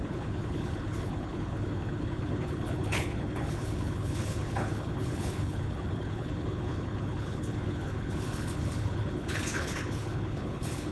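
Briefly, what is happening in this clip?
Beko washing machine running its interim spin after the wash with a full load.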